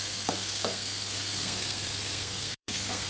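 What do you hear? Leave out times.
Thick kadhi with pakoras sizzling in a kadhai as a slotted steel ladle stirs it, the ladle clicking and scraping against the pan several times over a steady hiss.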